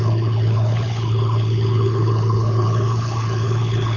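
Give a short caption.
Diesel engines of a JCB 3DX backhoe loader and a Mahindra 475 DI tractor running, with scraping and a couple of knocks as earth is loaded into the trolley.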